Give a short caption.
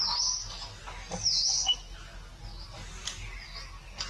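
A bird calling over and over.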